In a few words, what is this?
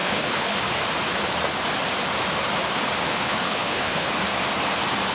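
water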